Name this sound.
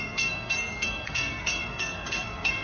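train horn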